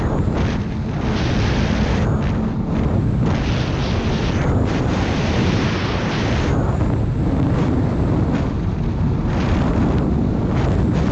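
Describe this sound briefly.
Snowmobile engine running at speed along a packed trail, with heavy wind buffeting the camera microphone.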